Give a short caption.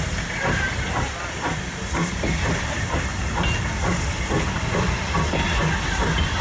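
Vintage passenger carriages of a heritage steam train rolling slowly over a level crossing: a steady low rumble with scattered clicks of wheels over the rails.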